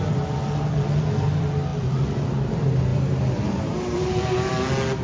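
Several compact-car engines running at once in a demolition derby arena, one revving higher about three and a half seconds in, with a brief rush of hiss near the end.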